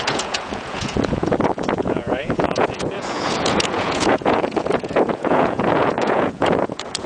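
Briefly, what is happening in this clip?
Wind buffeting the camera's microphone on a sailboat under sail, a rough noise that rises and falls in gusts.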